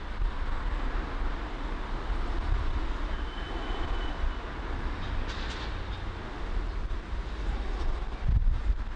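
Class 43 HST power cars approaching from a distance, their engines a steady low rumble under a noisy hiss that grows a little louder near the end.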